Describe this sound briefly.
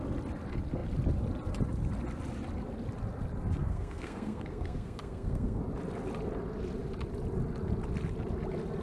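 Wind buffeting the microphone over the rush of water along the hull of a Venetian rowing boat under way with its crew rowing.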